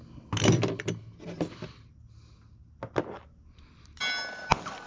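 Guns and gear being handled on a folding table: thunks and knocks, two sharp clicks about three seconds in, then a metallic clang that rings on near the end.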